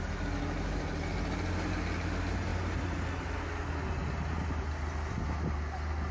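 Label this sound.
truck engine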